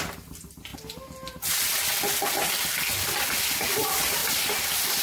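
Chopped onion dropped into hot oil in a kadhai with garlic and cumin: light scraping of a metal spatula, then a sudden loud, steady sizzle about one and a half seconds in as the onion hits the oil and is stirred.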